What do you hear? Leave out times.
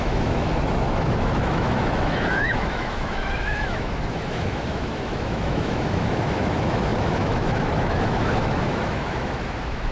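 Ocean surf on a beach: waves break and wash in.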